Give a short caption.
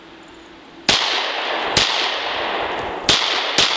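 An original Colt Delta Elite 1911 pistol firing eight 10 mm Auto shots. Two single shots come first.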